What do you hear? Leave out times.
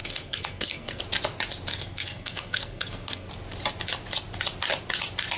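A deck of tarot cards shuffled by hand in an overhand shuffle.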